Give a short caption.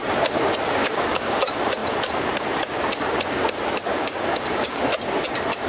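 Mountain clam shells clattering against each other and the inside of a stainless steel pot as a wooden stick stirs and pounds them: a steady stream of rapid, irregular clicks and knocks.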